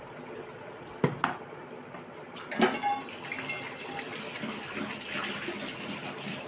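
Water running and splashing, with two light clinks about a second in and a louder clank that rings briefly near three seconds in.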